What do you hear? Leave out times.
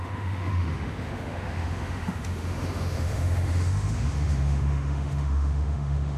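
Road traffic.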